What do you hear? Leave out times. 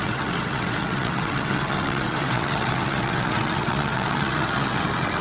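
Tractor engine sound running steadily.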